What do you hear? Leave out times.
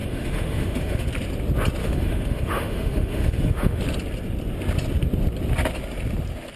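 Mountain bike descending a dirt singletrack, heard from a handlebar-mounted camera: tyres rumbling on the dirt with wind on the microphone and frequent sharp rattles and knocks from the bike over bumps.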